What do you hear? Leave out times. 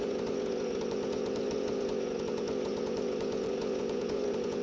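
McCulloch Super Pro 125 vintage two-stroke chainsaw engine running steadily at idle, with no bar or chain fitted, after a full rebuild with a .030" overbore and a freshly cleaned but still gummy SDC-20 carburetor.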